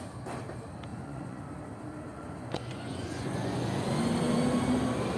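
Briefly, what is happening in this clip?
Heil garbage truck with a natural-gas engine driving past close by.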